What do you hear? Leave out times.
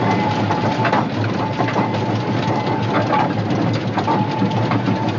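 1904 Fowler road locomotive's steam engine running, heard from the footplate: the crank and valve gear make a steady, busy clatter.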